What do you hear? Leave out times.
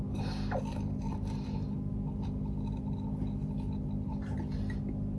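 Raw egg being sucked up through a straw from a drinking glass.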